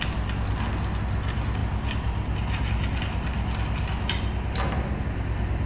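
Crisp toasted sandwich bread crackling in a few short clicks as fingers lift and separate the cut halves on a plastic plate, over a steady low hum.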